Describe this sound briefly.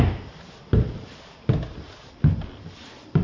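Footsteps on the wooden floorboards of a small cabin room: about ten steady steps at a walking pace, each with a short echo.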